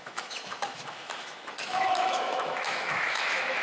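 Table tennis rally: the celluloid ball clicking off rubber paddles and the table in quick, uneven succession. A steady background hiss comes up about two seconds in.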